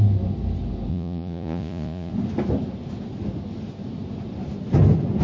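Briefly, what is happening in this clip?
Stockholm metro train slowing to a stop at a station platform.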